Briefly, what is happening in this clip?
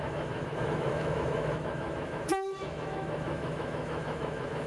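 V/Line VLocity diesel multiple unit approaching, the hum of its diesel engines and running gear growing steadily louder as it nears.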